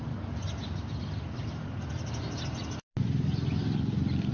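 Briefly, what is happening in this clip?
An engine running steadily, its pitch drifting slowly.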